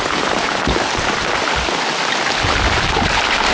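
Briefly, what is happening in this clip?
Rain falling in a sun shower: a steady hiss of rain with many scattered, sharper hits of single drops.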